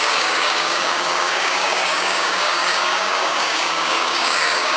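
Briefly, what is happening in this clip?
Formula 4 single-seater race cars' engines running hard at the trackside, several engine notes rising and falling as the cars accelerate, shift and pass.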